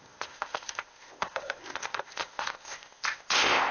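A 20-gauge single-shot shotgun fires one loud shot about three seconds in, after a series of sharp clicks and knocks from handling the gun.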